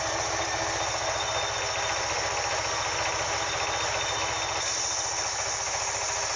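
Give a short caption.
Sawmill band saw running and its blade cutting lengthwise through a log, a loud steady whine and hiss.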